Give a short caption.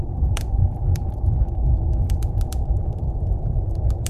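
Wood fire crackling in a wood stove, with irregular sharp pops and snaps, over a steady low rumble of blizzard wind.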